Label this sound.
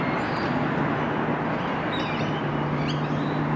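bird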